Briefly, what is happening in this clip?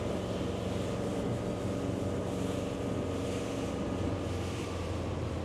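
Motorboat engine running steadily at speed, with rushing water and wind noise.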